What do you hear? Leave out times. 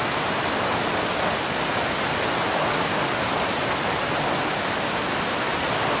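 E-2 Hawkeye's twin turboprop engines running on the catapult, their propellers giving a steady hum of several pitched tones over a rushing noise.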